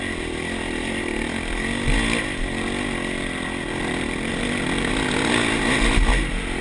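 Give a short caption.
Dirt bike engine revving up and down repeatedly under load on a steep, rocky hill climb.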